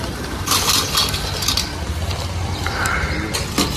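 Metal clinking and jangling from the steel pans and chains of a hand-held balance scale as it is handled and lifted for weighing, with a few sharp clinks around a second in and newspaper crinkling.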